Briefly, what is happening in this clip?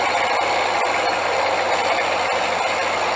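Steady hiss with a few faint scattered clicks: the surface noise of an old film soundtrack.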